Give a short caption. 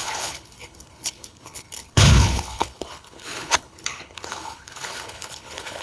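Hand mixing a thick palm-fruit and rice-flour batter in a metal pot: soft squishing and scraping, with scattered small clinks of bangles against the pot.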